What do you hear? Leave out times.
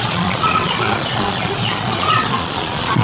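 Coconut milk being made by hand: grated coconut squeezed in water in a metal bowl and the milk poured through a plastic strainer into a metal pot, with splashing and trickling.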